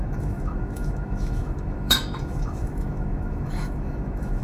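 A metal spoon scraping and tapping inside a small ceramic bowl as cooked sticky glutinous rice is pressed into it, with one sharp clink about two seconds in.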